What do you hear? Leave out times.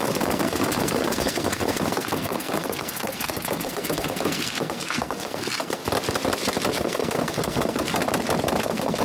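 Many guns on a firing line shooting at once, including submachine guns: a dense, unbroken stream of overlapping shots.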